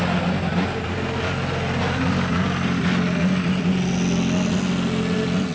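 Ferrari 499P Modificata's twin-turbo V6 running steadily at low revs. It drops in level about five and a half seconds in.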